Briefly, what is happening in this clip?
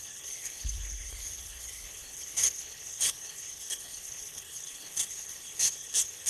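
Crickets chirping in a steady, even rhythm.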